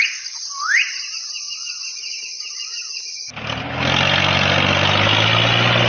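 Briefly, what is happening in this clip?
A few quick rising chirps over a soft hiss.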